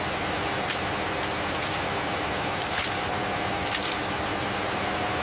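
Steady machine hum with a few held tones, broken by four sharp clicks, the first the loudest.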